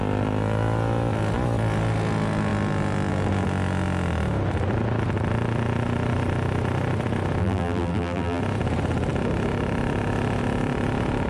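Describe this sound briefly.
A Yamaha FZ150i (Vixion) 150 cc single-cylinder four-stroke engine runs loud through an aftermarket GP-style exhaust while being ridden. Its pitch rises and falls again and again as the bike accelerates and eases off the throttle.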